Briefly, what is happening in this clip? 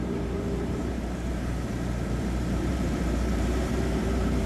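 An engine running.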